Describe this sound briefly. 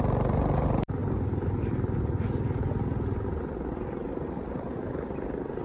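Modified Royal Enfield motorcycle engine running as the bike is ridden.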